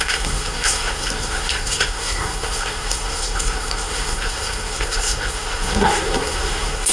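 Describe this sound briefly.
Plastic water-inlet hose couplings on the back of a Tromm washing machine being handled and unscrewed: scattered clicks and rubbing with several short hissing bursts.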